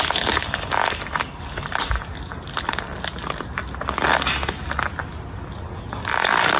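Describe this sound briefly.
Bananas being crushed on concrete under a Nike Air Force 1 Mid sneaker.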